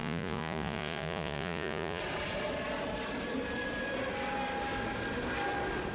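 Airbus A220-100's Pratt & Whitney PW1500G geared turbofans at takeoff power during the climb-out: a loud, steady roar with thin whining tones running through it.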